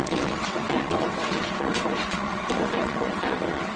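Irregular sharp metal clicks and knocks from pliers gripping and twisting a broken steel exhaust manifold stud to work it out of an aluminum cylinder head, over a steady low hum.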